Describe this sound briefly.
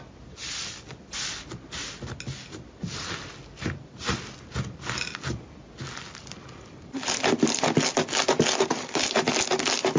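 Slime squeezed and stretched by hand.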